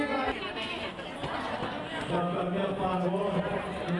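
Several people chattering at once in a crowd, with one voice standing out more clearly in the second half.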